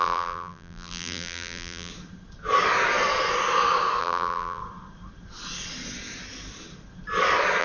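A woman's heavy breathing during a Pilates plank: three loud, long breaths, one ending just after the start, one in the middle and one starting near the end, with softer breaths between them. It is the paced breathing of holding the plank.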